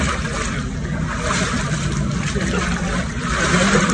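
Water splashing and churning in a cold-water plunge pool as a man ducks fully under and comes back up, with swells of splashing about one and a half seconds in and again near the end.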